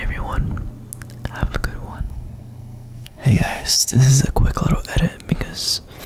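A person whispering close to the microphone, quiet and broken up at first and louder from about halfway through, with small mouth clicks between words.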